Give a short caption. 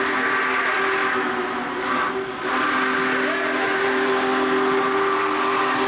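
Union Pacific Big Boy 4014's chime steam whistle sounding long, steady blasts as the locomotive departs.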